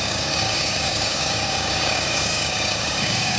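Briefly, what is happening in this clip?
Kubota single-cylinder diesel engine running steadily on a walk-behind concrete cutter.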